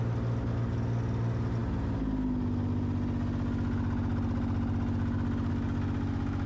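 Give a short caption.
Massey Ferguson 200 Turf tractor's three-cylinder diesel engine running.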